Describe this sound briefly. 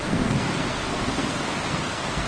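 Thunder rolling over steady heavy rain.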